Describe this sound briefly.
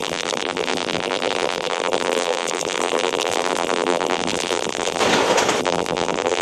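Passenger train running along the track, heard from inside a carriage at an open window: a steady rumble and rattle of wheels on rail.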